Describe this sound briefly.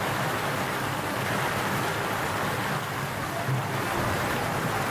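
Steady rushing splash of an artificial water curtain, many thin streams of water falling into a pond.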